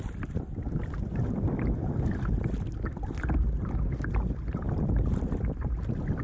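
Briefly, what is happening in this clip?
Sea water sloshing and splashing against a plastic sit-on-top kayak's bow as it rides choppy waves, with many short splashes. Wind rumbling on the microphone throughout.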